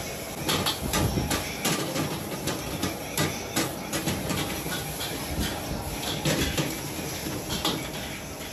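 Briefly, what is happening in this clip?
Stir-frying in a wok: a metal ladle scraping and clanking against the wok many times at an uneven pace, over a steady hiss of food sizzling on a gas burner.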